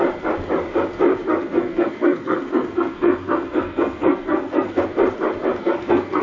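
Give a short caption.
G-scale model steam locomotive's onboard sound unit playing a rhythmic steam chuff as the train runs on the track.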